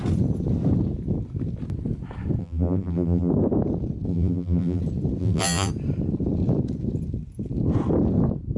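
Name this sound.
metal parts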